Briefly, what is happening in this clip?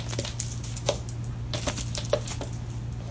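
Scattered taps, clicks and rustles as a cat wand toy is swished and knocked about and a cat pounces after it on a wooden floor, over a steady low hum.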